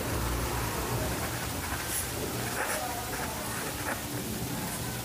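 Ballpoint pen writing on ruled notebook paper: faint scratching of pen strokes with a few sharper ticks, over a low steady hum.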